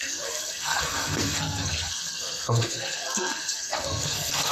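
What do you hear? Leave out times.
Steel ladle stirring and scraping a frying tomato-onion masala in a kadhai, with clinks of metal on the pan over the masala's sizzle.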